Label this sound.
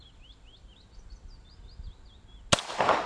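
pistol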